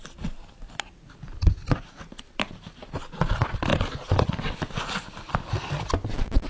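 Cardboard camcorder box being opened by hand: flaps pulled open with repeated clicks, scrapes and rustling of the card, and a burst of loud bumping handling noise near the end.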